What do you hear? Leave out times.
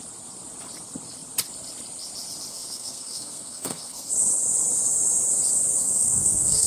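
A chorus of cicadas shrilling high and steady, the sound changing abruptly a few times where clips are cut together.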